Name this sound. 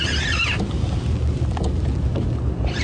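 fishing reel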